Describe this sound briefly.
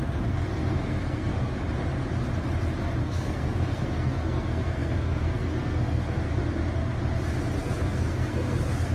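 A steady low rumble, like heavy machinery running, with an even noisy hiss over it.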